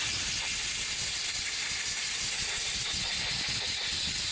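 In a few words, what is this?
aerosol spray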